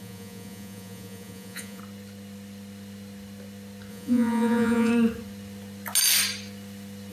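A boy's closed-mouth "mmm" of pleasure while eating, held steady for about a second, followed a moment later by a short breathy exhale. A steady low electrical hum runs underneath, with a couple of faint spoon clicks.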